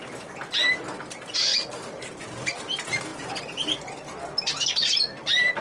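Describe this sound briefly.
Caged domestic canaries giving short, scattered chirping calls, with a few louder brief bursts of wing flapping.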